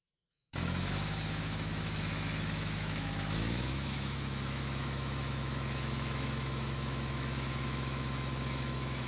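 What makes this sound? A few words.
engine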